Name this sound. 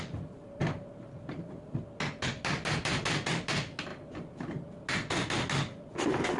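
hammer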